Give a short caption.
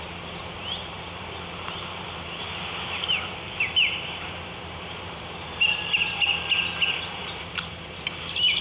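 Small birds calling.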